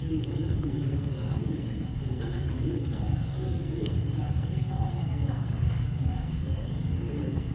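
Steady high-pitched insect chorus over a low rumble, with a couple of faint clicks.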